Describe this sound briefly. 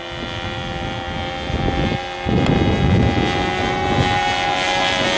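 Small two-stroke glow engine (ASP .25) of a radio-controlled P-51 Mustang model running at a steady high pitch in flight.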